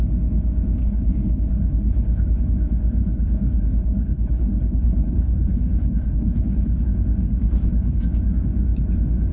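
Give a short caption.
MTR Airport Express electric train at speed, heard from inside the carriage: a steady low rumble with a steady hum over it and faint scattered ticks.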